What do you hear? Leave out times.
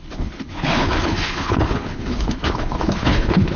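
Pannier bags being unclipped and taken off a bicycle's rear rack: irregular clicks and knocks with rustling of bag fabric.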